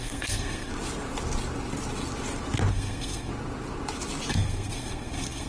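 Gloved hands sliding through a stack of Panini Revolution basketball cards, giving faint rustling and three sharp clicks about two seconds apart as the cards are flipped.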